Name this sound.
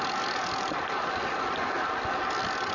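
noise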